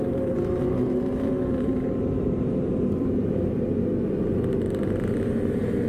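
Sport motorcycle engine heard from the rider's seat, running steadily at low road speed with an even note that holds its pitch.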